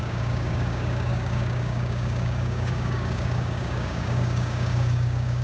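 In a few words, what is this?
train horn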